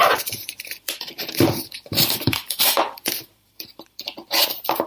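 A cardboard box being opened by hand: short, irregular rasps of cardboard and tape tearing, with crinkling as it is handled.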